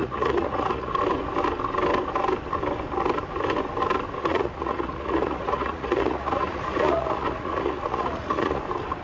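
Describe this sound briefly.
Citi Bike rolling over city pavement, with a continuous dense rattle and road noise from the bike and the body-worn camera shaking.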